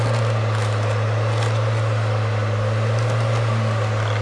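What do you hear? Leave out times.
Steady low hum of a small fan motor, unchanging throughout, with a few faint crackles and ticks of handling over it.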